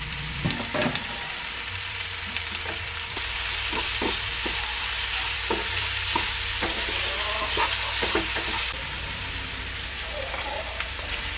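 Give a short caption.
Diced food sizzling in oil in a frying pan, with the clicks and scrapes of a wooden spatula against the pan as it is stirred.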